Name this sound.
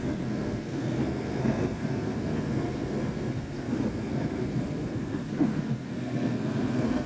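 fighter jet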